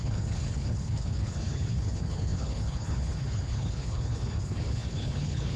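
Steady forest ambience: a continuous high-pitched insect drone over a low rumble, with no distinct events.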